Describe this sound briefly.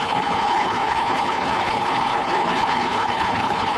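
Small bench metal lathe running steadily with a constant whine from its motor and gearing, the tool turning a taper on a hot-rolled mild steel bar while the cross slide is fed in by hand.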